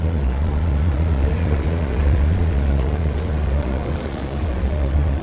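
Steady low rumble of motor traffic, with a faint steady hum above it.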